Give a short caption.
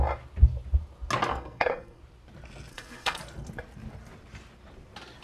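Ceramic dinner plates knocking and clinking as a stack is taken down from a kitchen cupboard and handled.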